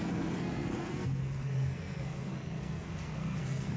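A motor vehicle's engine running close by, a steady low hum whose pitch drops about a second in.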